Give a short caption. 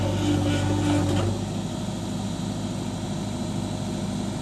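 JCB 3DX backhoe loader's diesel engine running steadily under digging load, its hydraulics working the backhoe arm. The steel bucket scrapes and clanks against stony soil, with several sharp knocks.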